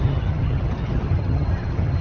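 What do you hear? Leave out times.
Riverboat engine running with a steady low drone under an even wash of wind and water noise, as the boat moves along the river.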